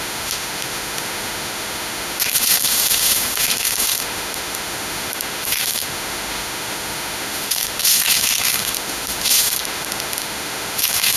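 Scratchy rustling and crinkling as a ragdoll cat swats at a dangled plastic drinking straw and scrabbles its paws on a rug, in three short bouts with a single sharp click midway.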